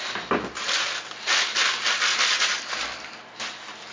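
Plastic packaging crinkling and rustling in bursts as a piece of a PVC figure is unwrapped, with a single knock about half a second in.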